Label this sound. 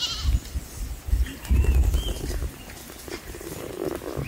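goat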